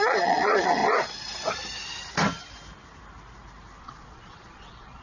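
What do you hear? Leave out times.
Dog yipping excitedly, a quick run of several high calls.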